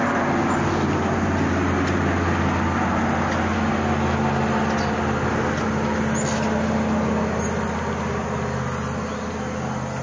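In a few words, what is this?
vehicle, bird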